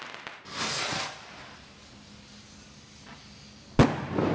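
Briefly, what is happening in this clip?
Gemstone Fireworks Double Impact double-break rockets launching with a whoosh, one after another.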